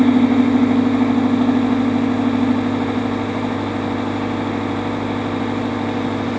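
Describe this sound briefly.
A car engine idling with a steady hum, slowly fading.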